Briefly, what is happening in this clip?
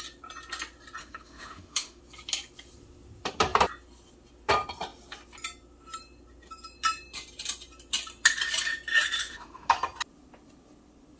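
Metal measuring cups and spoons clinking and clattering against each other and a metal hanging stand as they are hung up.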